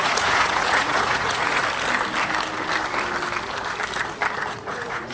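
Audience clapping: dense applause that is loudest at the start and thins out toward the end.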